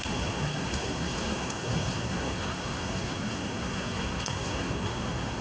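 A kitten chewing dry kibble, with two sharp crunches, one just after the start and another about four and a half seconds in, over a steady low outdoor rumble.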